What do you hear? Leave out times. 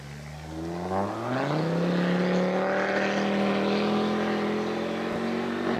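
Ford Focus ST's turbocharged five-cylinder engine working hard through an autoslalom.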